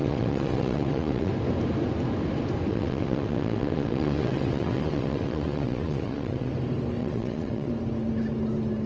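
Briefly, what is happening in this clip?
Boeing 737-700 landing, heard from the cabin.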